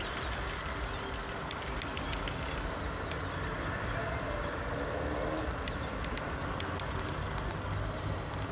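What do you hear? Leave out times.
Outdoor ambience: a steady low rumble with scattered short high chirps and whistles of small birds, and a thin high steady tone that comes and goes.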